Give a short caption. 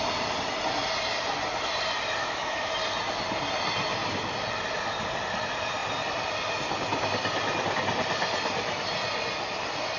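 Freight train of container and tank wagons rolling past, a steady loud clatter of wheels on rail.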